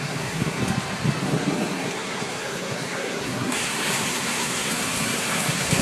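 Heavy rain pouring onto a wet street, a steady hiss that turns denser and heavier about three and a half seconds in.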